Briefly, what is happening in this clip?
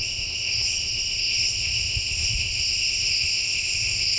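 Insect chorus.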